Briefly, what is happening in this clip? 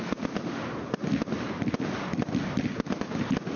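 Class 2 consumer New Year's fireworks, with aerial shells bursting over ground fountains.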